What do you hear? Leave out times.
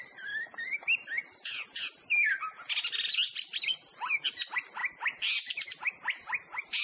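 White-rumped shama (murai batu) singing: loud whistled phrases that glide up and down, broken by rapid rattling trills.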